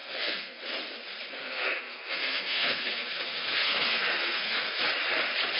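Rustling and scuffling as two kittens wrestle on a fleece bed, heard through a security camera's microphone with a hissy background. The scuffling comes in uneven bursts and grows louder about halfway through.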